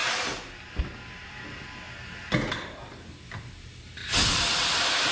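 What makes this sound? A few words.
tire changer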